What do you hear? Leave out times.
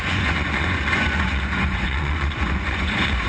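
Street stock race car engine running hard under racing load, heard on board with steady wind and road noise. Its pitch rises and eases again in a repeating cycle, lap after lap, as the car drives down the straights and through the turns.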